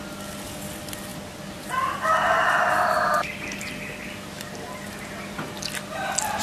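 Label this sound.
rooster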